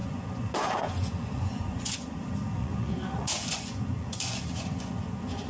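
Metal clanks and clinks of a heavy pot being lifted off a gas burner and a round metal plate being set down on the burner grate. One loud clank about half a second in, then a few lighter clinks, over a steady low hum.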